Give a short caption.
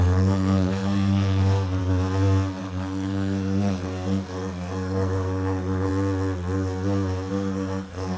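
A fly's buzzing drone, steady with a slightly wavering pitch.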